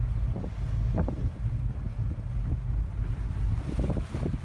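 Wind buffeting the microphone aboard a motor yacht under way, over a low steady rumble from the boat's Winton diesel, with gusty bumps throughout.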